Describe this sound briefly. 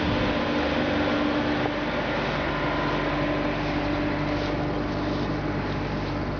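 A motor running steadily with a constant, even drone.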